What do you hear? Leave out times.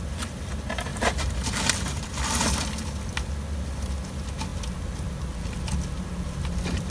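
A hamster rustling and scrabbling through loose shredded cage bedding in a few short bursts.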